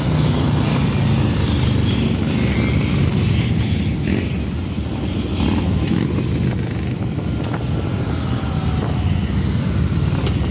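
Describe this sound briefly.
A procession of cruiser and touring motorcycles riding past, their engines running in a continuous low exhaust note that swells and eases as each group goes by.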